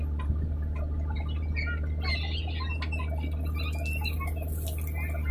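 JCB backhoe loader's diesel engine running steadily under hydraulic load as the backhoe arm lifts and swings a bucket of soil, with scattered light clicks and ticks over the engine hum.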